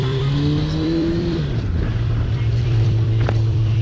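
Sport motorcycle engine under way, heard from the rider's seat: the revs climb steadily for about a second and a half, drop sharply, then hold steady.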